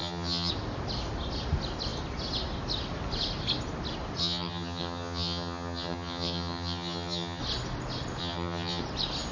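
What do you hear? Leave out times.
Tufted duck ducklings peeping.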